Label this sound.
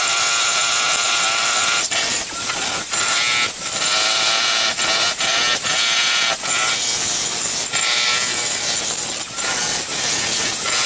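jackhammer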